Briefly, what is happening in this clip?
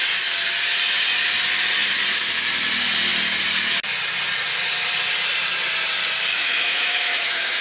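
Electric angle grinder with a sanding disc running against wood, sanding it down: a steady, high hiss of abrasive on wood over the grinder motor's whine, which wavers a little in pitch.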